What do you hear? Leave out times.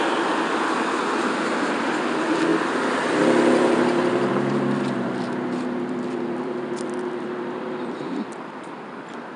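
Cars driving past on a busy road, engine and tyre noise swelling and fading with each one.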